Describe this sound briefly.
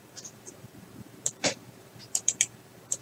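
A computer mouse's buttons clicking: about a dozen faint, sharp clicks, several coming in quick runs.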